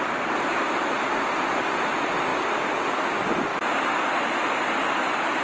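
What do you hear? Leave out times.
Ocean surf breaking and washing in: a steady rushing noise of waves.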